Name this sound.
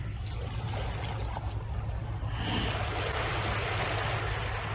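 ocean waves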